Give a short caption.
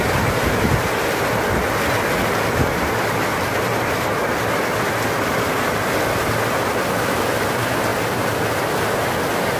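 Heavy rain pouring down in a steady hiss.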